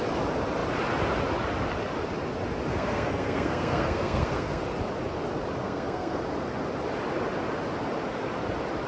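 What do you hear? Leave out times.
Ocean surf breaking and washing onto a sandy beach.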